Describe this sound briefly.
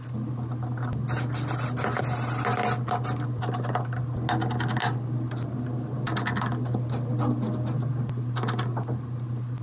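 Light clicks and taps of small tools and phone parts being handled during iPhone repair work, over a low steady hum.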